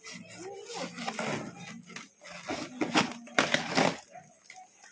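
Plastic wrapping crinkling and a polystyrene foam box scraping as it is handled and its lid worked open, heard as a few short, sharp rustles, with voices talking quietly.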